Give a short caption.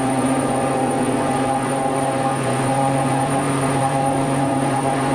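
Shorts 360's Pratt & Whitney Canada PT6A-65AR turboprops running, heard from the cockpit, as one engine is run up to about 1,600 prop rpm for the overspeed governor test.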